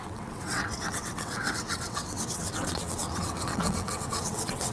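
A manual toothbrush scrubbing teeth with quick back-and-forth strokes, starting about half a second in.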